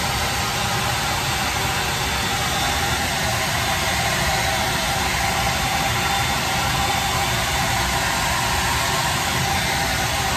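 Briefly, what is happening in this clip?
Handheld Remington hair dryer running steadily on a constant setting, blowing air through wet hair.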